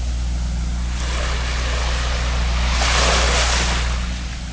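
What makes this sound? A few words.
ocean waves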